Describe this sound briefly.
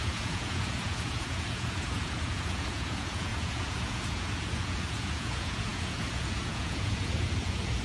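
Rain falling steadily during a thunderstorm, a constant even hiss.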